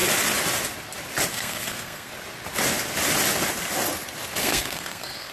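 Dry wild rose brambles and dead leaf litter rustling and crackling in irregular bursts as the brush is pulled and stepped through, with one sharper crack about four and a half seconds in.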